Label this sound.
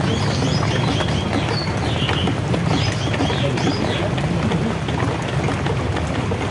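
bird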